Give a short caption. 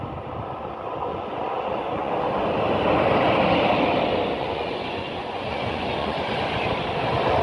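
Passenger train of coaches running past along the platform, its wheels rumbling on the rails with some clickety-clack.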